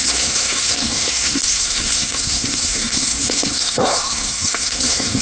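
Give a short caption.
Gnocchi and pancetta sizzling steadily as they fry in a cast-iron pan, with a few sharp clicks as they are stirred.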